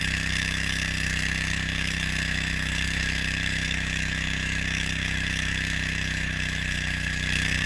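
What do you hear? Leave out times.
Argo off-road vehicle's engine running steadily under way.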